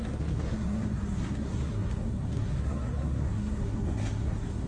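A dinghy's outboard motor running steadily, with wind noise on the microphone.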